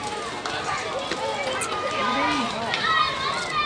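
Indistinct voices chattering and calling out, several people at once, with no one voice clear.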